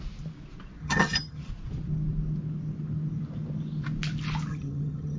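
A short splash of water about a second in as the fish is handled over the side, then a steady low hum, with another brief splash a little after four seconds.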